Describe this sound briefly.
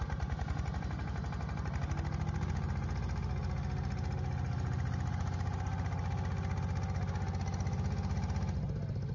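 Power tiller's single-cylinder diesel engine running hard with a fast, steady chugging as it pulls the loaded trolley through paddy-field mud.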